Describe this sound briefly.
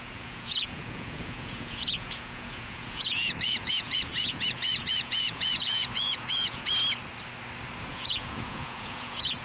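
Ospreys at the nest calling.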